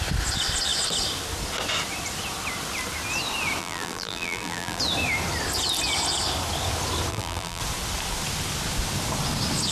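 Outdoor wildlife calls: a buzzy, pulsed trill that comes three times, a few seconds apart, and a run of short falling chirps in between, over a steady low rumble. A few sharp clicks stand out in the first half.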